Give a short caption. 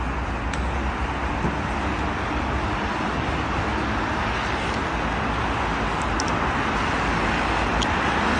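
Steady road traffic from a multi-lane road below.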